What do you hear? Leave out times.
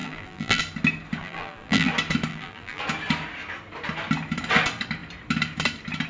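Popcorn kernels popping rapidly inside a closed aluminium pressure cooker.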